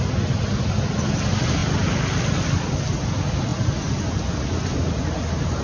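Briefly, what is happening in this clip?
Steady outdoor background noise: a low rumble with an even hiss above it, unchanging throughout.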